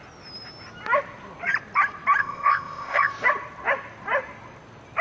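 A herding dog barking at cattle: a quick run of about nine sharp barks starting about half a second in, then a pause and one last bark near the end.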